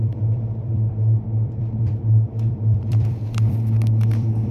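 Ride inside a Téléo tricable gondola cabin: a steady low hum. From about halfway in, a series of sharp clicks and knocks comes as the cabin runs past a support tower's sheaves.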